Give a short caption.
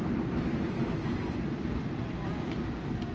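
R32 subway train pulling into the station and slowing to a stop.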